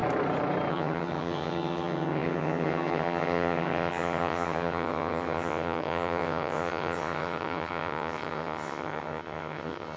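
Airbus H160 twin-turbine helicopter (two Safran Arrano 1A turboshafts) flying overhead: steady rotor and turbine noise, growing a little fainter over the last few seconds.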